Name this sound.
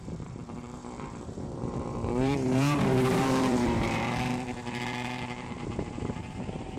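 snowmobile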